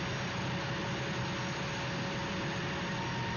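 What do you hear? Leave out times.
Jet engines running steadily on an airfield flight line, a loud rushing noise with a steady high whine.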